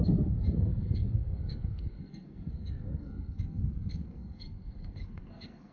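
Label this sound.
prairie dog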